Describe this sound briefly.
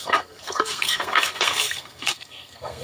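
A few faint, sharp clicks and light clatter, scattered through an otherwise quiet pause.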